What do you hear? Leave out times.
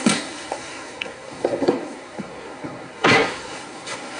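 Small parts and tools being handled while working on a cassette deck's mechanism: scattered clicks and light knocks.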